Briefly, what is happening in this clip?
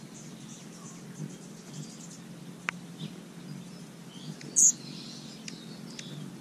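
Hummingbirds chirping around a nectar feeder: thin high chips scattered throughout.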